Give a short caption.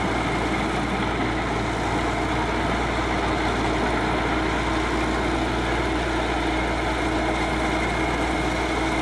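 Diesel engine of a small crawler paddy tractor running steadily as it tills a flooded rice field.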